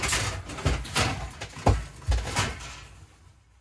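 Old Frigidaire refrigerator's door being pulled open and swinging down, with scraping and rattling and several sharp knocks over the first three seconds, then dying away.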